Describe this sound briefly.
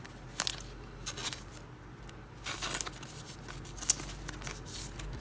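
Trading cards being handled.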